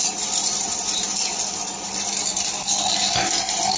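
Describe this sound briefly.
Mini lathe turning metal.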